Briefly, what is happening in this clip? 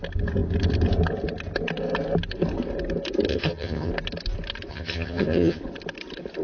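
Underwater camera audio: muffled churning water with dense, irregular crackling clicks.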